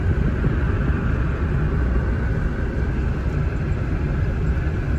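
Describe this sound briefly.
Steady low rumble of a car's engine and tyres on the road, heard from inside the cabin while driving.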